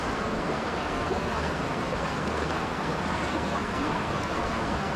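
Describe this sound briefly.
Creek water running over a rocky riffle: a steady rushing.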